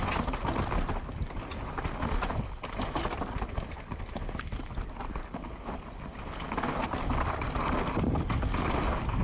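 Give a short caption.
Downhill mountain bike descending a rough trail at speed: tyres rumbling over dirt, roots and rocks.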